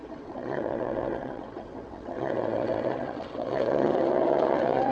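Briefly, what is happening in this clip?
Tamiya Toyota Tundra High Lift RC truck's electric motor and gearbox whining in stop-start stretches as the throttle is worked.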